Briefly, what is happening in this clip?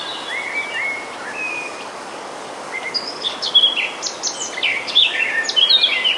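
Birds chirping and singing in scattered bursts over a steady background hiss, like a recorded nature ambience.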